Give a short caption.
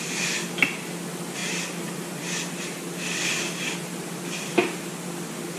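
Hands pressing and adjusting ceramic wall tiles set in adhesive: soft intermittent scuffing.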